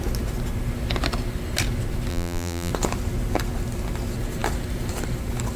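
Scattered light clicks of a stack of glossy trading cards being flipped through by hand, about a dozen irregular ticks over a faint steady low hum.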